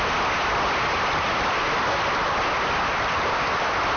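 Loud, dense audience applause.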